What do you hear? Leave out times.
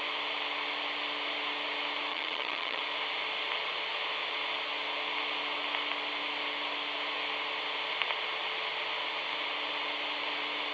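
Steady hiss of FM radio static from a Motorola M-120 VHF mobile radio, with two faint steady hum tones underneath and no speech.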